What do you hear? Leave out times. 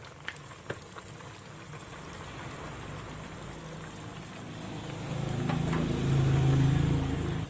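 Chicken adobo with potatoes simmering and sizzling in a pan, with a few sharp clicks of the spatula against the pan.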